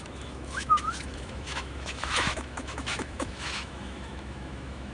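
Long-coat German shepherd puppies moving about on a concrete floor: scattered light clicks and scuffs of paws, with one short squeak about a second in.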